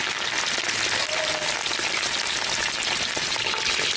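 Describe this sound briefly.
Hot oil sizzling and crackling in a metal wok as rice-coated rats deep-fry.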